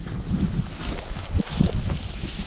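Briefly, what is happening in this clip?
Wind buffeting the microphone in an irregular low rumble, with scattered brushing and rustling of tall dry grass as someone walks through it.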